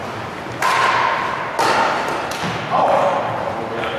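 Badminton rackets striking a shuttlecock during a rally: sharp hits roughly a second apart, each echoing in the large gym hall.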